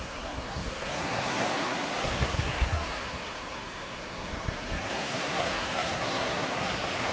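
Surf breaking and washing over a beach of round pebbles, swelling twice, with wind buffeting the microphone in low thumps.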